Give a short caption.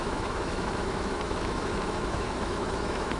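A car driving, with steady road and engine noise.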